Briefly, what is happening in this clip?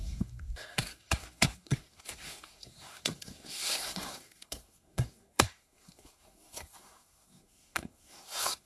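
A hand-held stone knocking green walnut husks against a flat stone slab, sharp irregular knocks with the wet husks crushing and tearing as they are peeled off the nuts.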